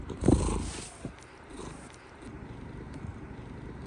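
Domestic cat purring right against the microphone, a steady close low rumble. About half a second in there is one loud bump as the cat knocks against the phone.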